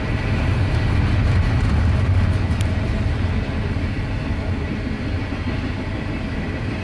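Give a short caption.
Intermodal freight train cars rolling past on the rails, a steady low rumble of wheels on track that swells and eases as the cars go by.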